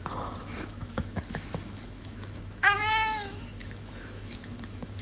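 A cat meows once, about three seconds in: a short call that rises then falls in pitch. A few faint clicks come before it.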